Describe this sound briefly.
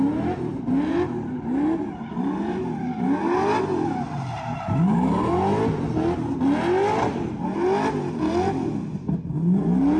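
Corvette V8 revved hard over and over during donuts.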